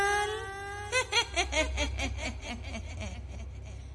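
An old woman's ghostly voice holds one long wailing note that rises slightly, then about half a second in breaks into a rapid cackling laugh that sinks in pitch. A steady low rumble runs underneath.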